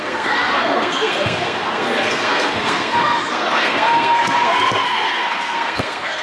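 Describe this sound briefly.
Players and spectators chattering and calling out in a large, echoing sports hall.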